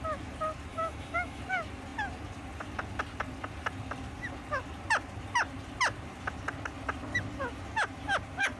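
Pet green parakeet calling: a run of soft, quick chirps, about three a second, then louder, sharper squawks, the loudest near the end.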